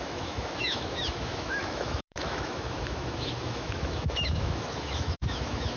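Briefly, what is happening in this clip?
Birds chirping: short, scattered high calls over faint outdoor background noise.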